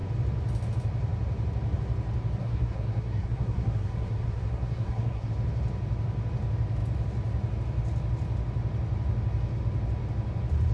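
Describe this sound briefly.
Steady low drone of a Scania K360 coach's nine-litre five-cylinder diesel and its road noise, heard from inside the passenger cabin on the move, with a faint steady whine.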